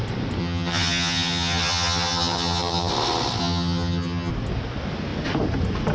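Pneumatic shop tool running for almost three seconds, a steady airy hiss starting about half a second in, over a constant low hum, with a couple of knocks near the end.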